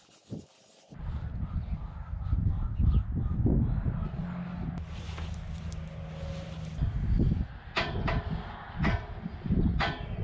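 Low wind rumble outdoors, with several sharp metallic knocks and clanks in the second half as the steel pipe gate is handled on its hinge hardware.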